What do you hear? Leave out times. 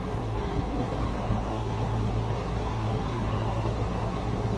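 Cessna Skyhawk's piston engine and propeller droning steadily in cruise, heard from inside the cabin.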